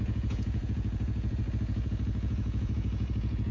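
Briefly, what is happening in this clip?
Motorcycle engine running steadily at low revs as the bike moves off and rides slowly along a road.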